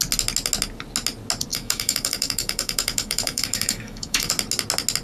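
Computer mouse scroll wheel ratcheting in quick runs of small plastic clicks, about ten a second, with short pauses about a second in and around four seconds.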